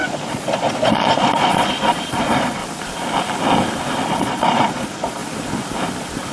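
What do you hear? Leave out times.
Geese honking in several separate bursts of calls.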